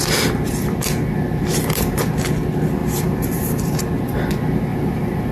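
A Pokémon trading card being slid by hand into a clear plastic card sleeve: a faint soft rustle of plastic, then two light ticks a second apart.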